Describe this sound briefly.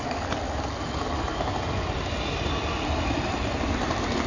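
Scale-model New South Wales C38 class steam locomotive running slowly along the track: a steady hiss with frequent sharp clicks.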